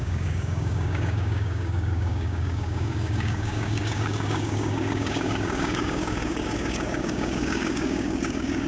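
A loud, steady low drone like an engine running, its tone shifting a little higher in the second half, cutting off suddenly at the end.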